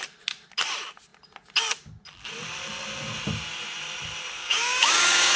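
Power drill spinning an engine valve clamped in its chuck, to check the valve stem for bend. A few clicks come first, then the drill runs at low speed from about two seconds in, speeds up louder and higher near five seconds, and stops at the end.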